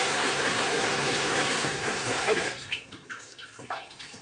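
Tap water running into a bathtub, a steady rush that cuts off suddenly a little over two and a half seconds in, leaving a few light knocks.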